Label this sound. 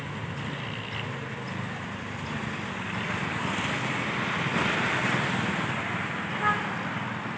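traffic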